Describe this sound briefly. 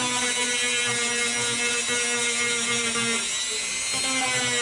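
Corded handheld rotary tool grinding a part, a steady high whine whose pitch sags slightly now and then as the bit bears on the work.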